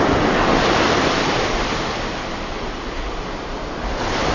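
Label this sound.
ocean waves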